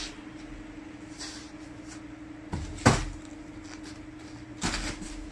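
Thuds of a child's body landing on a foam play mat during gymnastics moves: a sharp thud about two and a half seconds in and a softer one nearly two seconds later, over a steady low hum.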